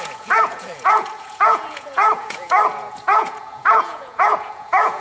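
Coonhound barking over a shot raccoon on the ground: a steady run of loud, evenly spaced barks, about two a second.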